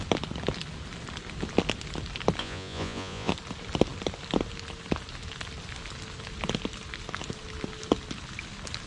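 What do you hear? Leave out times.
Steady rain falling on a puddle and wet leaves, with many close, sharp drop splashes on the water.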